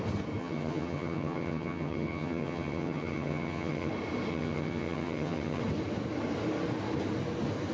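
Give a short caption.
Two coupled Régio 2N (Z 56500) double-deck electric multiple units moving through a station, with a steady rumble of wheels and running gear that grows slightly louder.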